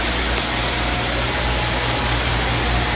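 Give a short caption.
Steady hum and running water from the tanks' pumps and filters.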